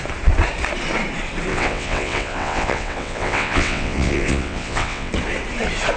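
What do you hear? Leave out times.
A group karate training session in a large hall: many short thuds and knocks from bare feet striking and sliding on the mats, under a steady spread of indistinct voices and shouts.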